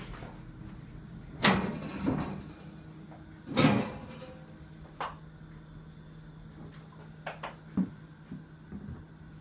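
Kitchen clatter: a few sharp knocks and clunks of things being handled at a kitchen counter, the loudest about one and a half seconds in and another near four seconds, then lighter taps near the end, over a faint steady hum.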